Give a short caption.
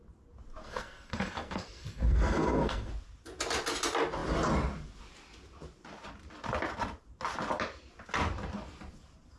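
A paper packet of bread mix crinkling and rustling as it is handled and emptied into a bowl, with scattered short knocks and taps.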